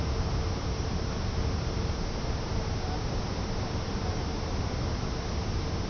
Ascolto il tuo cuore, città, I listen to your heart, city. Several chapters **SCROLL DOWN FOR ALL RECORDINGS** - Round midnight last day of students college opening in the time of COVID19
"Round midnight last day of students college opening in the time of COVID19" Soundscape
Chapter CXXI of Ascolto il tuo cuore, città. I listen to your heart, city
Saturday, August 1st, 2020, four months and twenty-one days after the first soundwalk (March 10th) during the night of closure by the law of all the public places due to the epidemic of COVID19.
Start at 00:28 a.m. end at 01:06 a.m. duration of recording 38’23”
The students college (Collegio Universitario Renato Einaudi) close on this day for summer vacation.
Go to following similar situation, Chapter CXXII, first day of college closing.
Torino, Piemonte, Italia